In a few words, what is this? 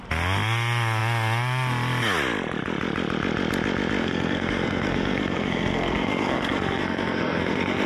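chainsaw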